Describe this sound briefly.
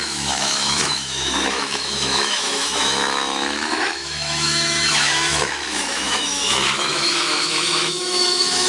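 Radio-controlled helicopter in aerobatic flight, its motor and rotor whine rising and falling in pitch.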